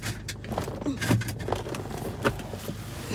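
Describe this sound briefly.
Rustling, clicks and small knocks of a person shifting in a car seat and handling things, over the steady low hum of the car cabin.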